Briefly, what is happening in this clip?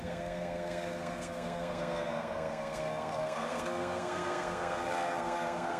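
Several stock outboard racing hydroplanes running flat out, their two-stroke outboard engines whining at high revs.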